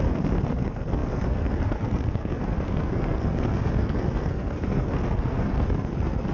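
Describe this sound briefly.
Steady, heavy wind rush on the microphone of a motorcycle riding at speed, mixed with the bike's engine and road noise.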